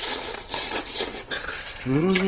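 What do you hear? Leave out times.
Tableware being handled: scattered light clinks and knocks of bowls and metal utensils.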